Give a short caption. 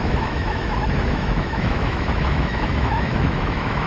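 Wind rushing over the microphone of a hood-mounted GoPro on a vehicle driving across a dry lakebed, with engine and tyre noise underneath.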